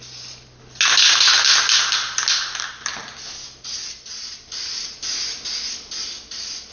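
Aerosol can of Brite Touch general-purpose primer spraying in bursts: one long spray of about a second and a half starting near a second in, then a run of short spritzes.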